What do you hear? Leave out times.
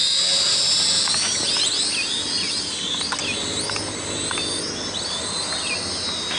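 Small quadcopter toy drone's propellers whining high, the pitch of its several motors rising and falling as it is steered.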